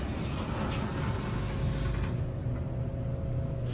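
Elevator car entered from a parking garage: the garage's even background noise falls away about two seconds in and a steady hum is left as the centre-opening doors slide shut.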